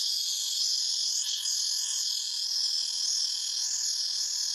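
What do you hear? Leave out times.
A chorus of cicadas buzzing steadily, a dense high-pitched drone with a fine rapid pulse that swells and eases slightly.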